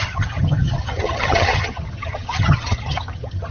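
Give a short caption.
Shallow water splashing and sloshing in a long series of irregular bursts, like someone wading and moving about in ankle-deep muddy water.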